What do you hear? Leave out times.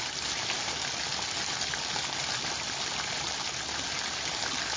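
Water running steadily through a shallow, mossy spring-fed channel, a continuous rushing flow.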